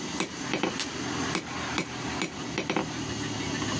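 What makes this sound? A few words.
hammer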